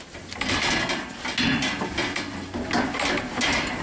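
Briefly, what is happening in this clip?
An animal rooting and shuffling through loose wood shavings, with irregular rustling and scuffing.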